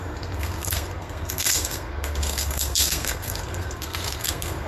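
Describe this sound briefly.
Handling noise on the action camera's microphone as it is gripped and repositioned on a makeshift charging rig.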